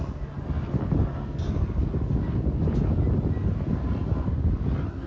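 Wind buffeting a phone's microphone: a loud, fluttering low rumble.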